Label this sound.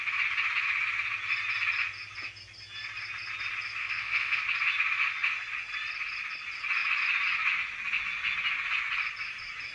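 frogs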